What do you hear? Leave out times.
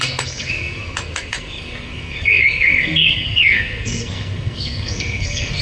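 Plastic blister tray and action figures being handled.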